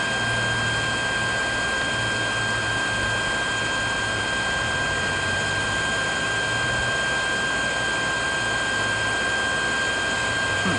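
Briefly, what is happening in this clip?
Electric forge blower running steadily with a high whine as it blows air into the fire.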